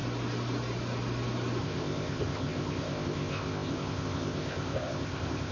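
Steady low electrical hum with a hiss over it, the running of aquarium pumps and filtration equipment.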